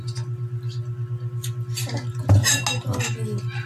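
Spoons and forks clinking against bowls and plates as people eat noodles, in scattered light taps with one sharp clatter about two and a half seconds in. A steady low hum runs underneath.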